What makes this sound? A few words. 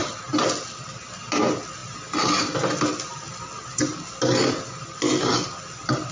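wok stirring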